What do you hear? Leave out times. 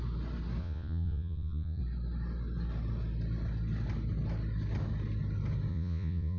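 Car engine and tyre noise heard from inside the cabin while driving.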